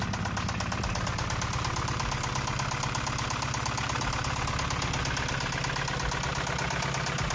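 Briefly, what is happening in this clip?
Acura Integra's B20-VTEC engine running at a steady idle with a rapid, even knock: rod knock from connecting-rod bearings that have worn away.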